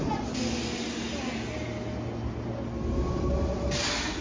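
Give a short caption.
Meitetsu electric train moving along a station platform.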